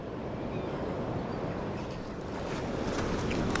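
Steady rushing of a fast-flowing, rain-swollen river.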